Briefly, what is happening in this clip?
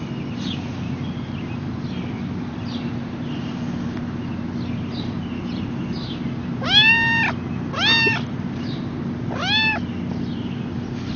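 Orange tabby kitten meowing: a few high, thin mews scattered through.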